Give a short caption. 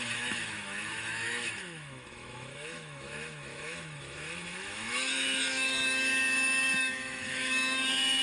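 Supercharged Arctic Cat M8 800 two-stroke snowmobile engine revving up and down with the throttle while climbing in powder.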